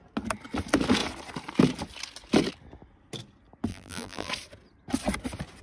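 Cardboard box being opened by hand: flaps pulled back and folded open, with irregular rustling, scraping and a few knocks of cardboard.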